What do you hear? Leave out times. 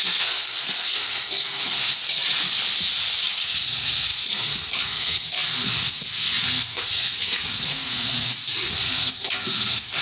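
Chicken pieces frying in oil in a large metal wok, stirred with a metal spoon that scrapes and clicks against the pan.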